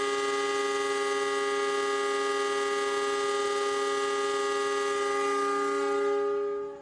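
Train horn sounding one long, steady, unwavering blast that fades out near the end.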